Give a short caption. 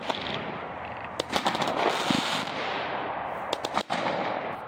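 Fireworks display: a dense, continuous run of aerial shell bangs and crackling.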